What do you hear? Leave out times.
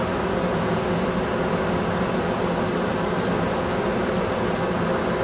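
Steady drone of a ship's engines and machinery while it manoeuvres to dock: a constant hum with no change in pitch or level.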